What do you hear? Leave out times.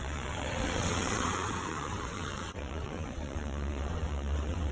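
Street traffic.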